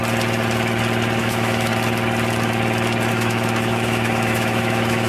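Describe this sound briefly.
Fishing boat's engine running steadily, an even low hum with no change in pitch or level.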